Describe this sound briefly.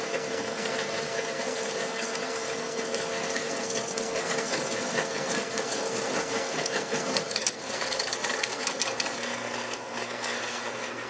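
Delta Rockwell 17-inch drill press running on its slow speed attachment, a Morse-taper twist drill boring slowly through thin aluminium plate.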